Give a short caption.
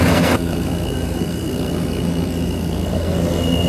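Frigidaire window heat pump running.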